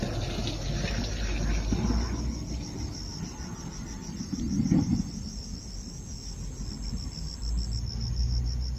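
Insects chirping in rapid, even pulses, a steady high-pitched trill. A brief low sound stands out about four and a half seconds in.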